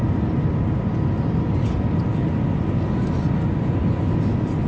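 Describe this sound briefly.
Jet airliner's turbofan engine heard from inside the cabin: a steady, loud rush of noise with a thin, steady whine above it.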